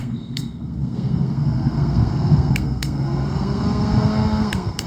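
Lebon F-30 handheld rechargeable mini fan's small motor whirring, with sharp clicks of its push button as it is stepped through its speed settings. The hum dips and rises to a new pitch after the presses around the middle and again near the end.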